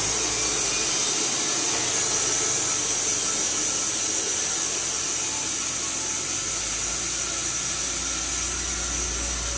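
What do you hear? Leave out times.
Carpathian SM 110 manual band sawmill running on its 11 kW electric motor, the band blade cutting steadily through a log with a high hiss.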